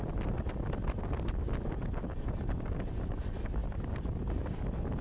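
Indian Railways Konark Express passenger train heard from aboard at speed: a loud, steady rush of wind on the microphone over the low rumble of the moving coaches, with frequent irregular clicks and knocks from the wheels and track.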